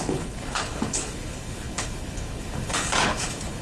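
Movement noise from people in a small room: a few scattered light knocks and clicks, with a small cluster about three seconds in.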